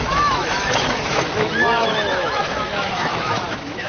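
Horses in a street: hooves clip-clopping and whinnying, mixed with people's voices.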